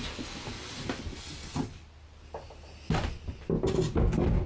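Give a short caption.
A large cardboard box being handled and turned over on a table: rustling and scraping of cardboard with a few light knocks.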